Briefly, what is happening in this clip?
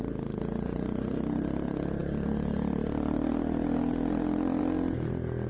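Bajaj Pulsar NS200's single-cylinder engine accelerating while riding, its note rising steadily.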